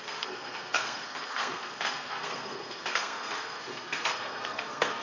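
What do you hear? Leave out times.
Horizontal flow wrap packing machine running as it packs tape measures.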